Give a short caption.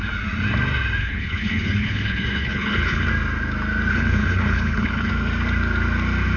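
ATV engine running as the quad climbs a rocky trail.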